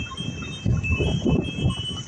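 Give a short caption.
A herd of Kankrej cattle moving on dry dirt: shuffling and hoof thuds, with bells ringing in thin, lingering high tones.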